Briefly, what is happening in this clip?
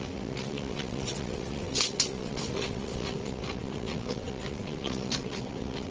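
Close-miked chewing and mouth sounds of a man eating pork adobo and rice with his fingers: scattered wet smacks and small clicks. Under them runs a steady low hum.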